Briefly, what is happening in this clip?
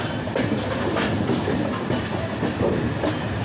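Express passenger train running along the track, heard from an open coach doorway: a steady rumble of the wheels with a rapid, irregular clatter of sharp clicks as they run over the rails.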